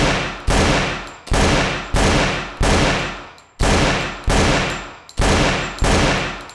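Pistol gunshots: nine single shots in about six seconds, each followed by a long echoing decay, with a faint high ringing that fades out after the last shot.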